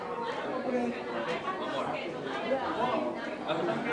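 Many people chatting at once in a large hall, voices overlapping with no one speaker standing out.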